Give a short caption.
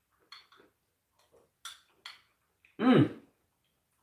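A spoon clicking against a ceramic mug several times as a man eats a cream dessert from it. There are louder mouth sounds of eating.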